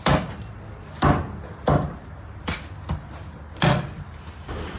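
Knife chopping on a cutting board: four sharp chops about a second apart, with two lighter knocks between the last two, stopping a little before the end.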